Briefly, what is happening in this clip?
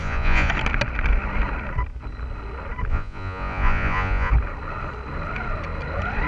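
Axial Wraith RC crawler heard from its own onboard camera as it drives over dirt and leaves: the electric motor and drivetrain whine, rising and falling with the throttle, over the noise of the tyres and chassis bumping across rough ground.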